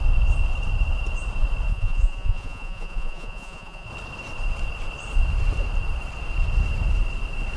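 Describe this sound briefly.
Crickets trilling at night: one steady, high, unbroken trill with faint short chirps above it, over a low rumble that swells and dips.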